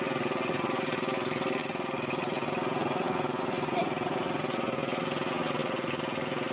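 Small fishing boat's engine idling steadily, a fast even chugging with no change in speed.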